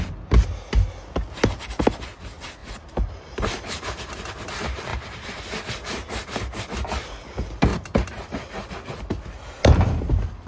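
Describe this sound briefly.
Wooden-backed bristle brush scrubbed in quick strokes over a leather work boot, buffing the mink-oil-conditioned leather.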